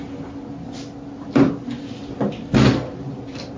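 Doors of a Lablink laboratory incubator being opened: two sharp latch-and-door clacks about a second apart, the second the loudest, with lighter clicks around them, over a steady low hum.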